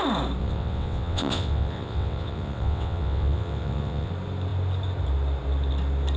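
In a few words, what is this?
tools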